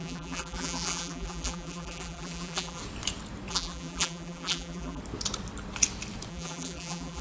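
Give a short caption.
A person biting and chewing pizza close to the microphone, with scattered small crunches and mouth clicks throughout.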